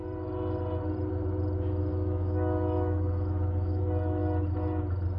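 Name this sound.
train horn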